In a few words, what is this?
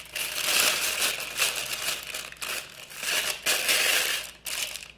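plastic bag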